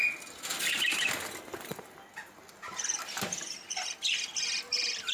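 Budgerigars chirping and chattering in their cage, with a flutter of wings and a couple of light knocks.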